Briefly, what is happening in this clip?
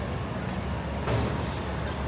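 City street ambience: a steady low rumble of traffic with scattered short clicks and knocks.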